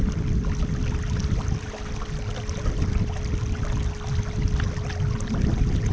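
Kayak gliding on a calm river: a steady low rumble of water and wind noise on the microphone, with a faint steady hum and scattered small ticks.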